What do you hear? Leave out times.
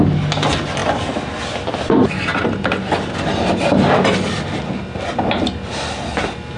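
Irregular wooden knocks and rubbing, with several short sharp clacks among scraping, shuffling noise.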